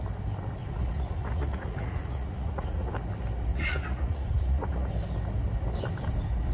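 Propane burner of an outdoor cooker running under a pot of greens at a boil, a steady low rush. A wooden paddle stirs the pot, knocking lightly against it a few times.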